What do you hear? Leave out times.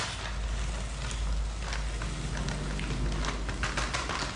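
Beef sizzling in a wok over a stove burner that runs with a steady rumble, while a plastic packet of chicken bouillon powder is shaken and crinkled over the pan.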